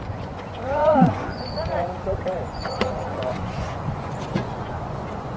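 Birds calling outdoors: a few short rising-and-falling calls and some thin, high whistled notes over a steady background hush.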